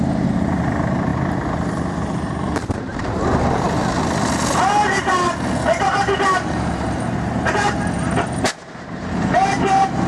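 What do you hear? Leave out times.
Diesel engines of main battle tanks running with a steady low drone.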